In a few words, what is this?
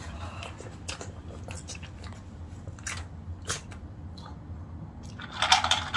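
dog chewing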